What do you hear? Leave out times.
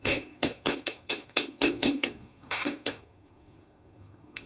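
Fork tines pricking rolled mathri dough and tapping through onto a stone countertop, in quick runs of sharp clicks with short pauses between. The holes are pricked so the mathri won't puff up when fried.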